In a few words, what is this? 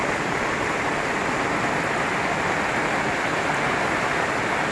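rain and floodwater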